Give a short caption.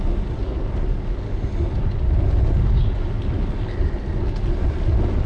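Low, fluctuating rumble of a bicycle ride picked up by a GoPro: wind buffeting the microphone and tyres rolling over asphalt.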